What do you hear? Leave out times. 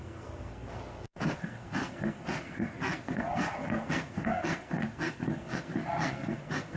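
Rubber bellows-horn bulb squeezed by hand, pushing air through a homemade alcohol-heated fog machine.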